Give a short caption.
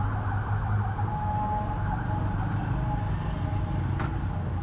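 City street traffic: a steady low engine drone from passing and idling vehicles.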